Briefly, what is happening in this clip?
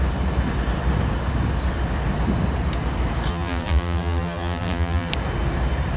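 Steady low rumble of idling diesel freight locomotives, with a few faint sharp ticks scattered through it.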